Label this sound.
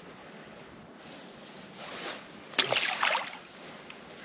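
water splash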